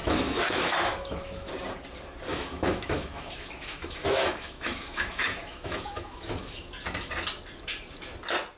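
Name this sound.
transmission parts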